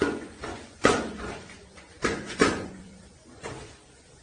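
A perforated steel spoon knocking and scraping against an aluminium pot while stirring whole spices in oil, with about five sharp, irregularly spaced clinks.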